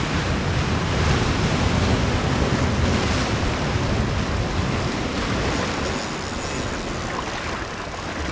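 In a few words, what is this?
ocean surf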